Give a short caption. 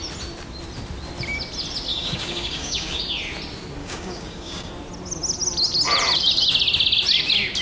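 Roe buck barking.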